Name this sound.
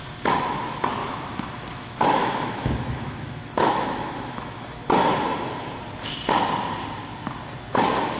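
tennis ball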